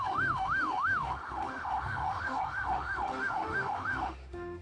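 Police car siren wailing in rapid up-and-down sweeps, which speed up after about a second and cut off near the end.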